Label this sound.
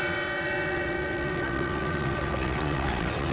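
church bell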